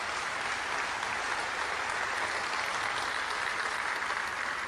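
Audience applauding: an even patter of many clapping hands that begins to fade near the end.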